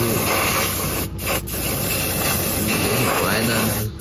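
Aerosol spray-paint can hissing in long bursts with a few short breaks, spraying paint onto a tractor's perforated steel footrest.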